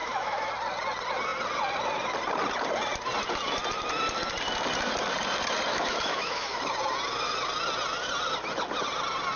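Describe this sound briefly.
Bigfoot Power Wheels ride-on toy truck's electric drive motors and gearbox whining as it drives, the pitch rising and falling over and over as its speed changes, with a few knocks.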